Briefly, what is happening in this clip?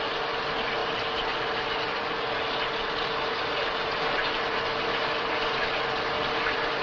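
Six-spindle automatic lathe running and turning a high-tensile steel gear blank.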